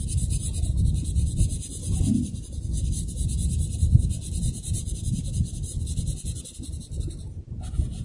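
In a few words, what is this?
marker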